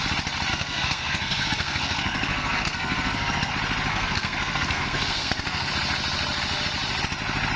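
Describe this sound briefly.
Stationary engine running steadily, belt-driving a homemade circular saw whose blade is ripping waru wood into rafters, with a dense, hissing saw noise over the engine.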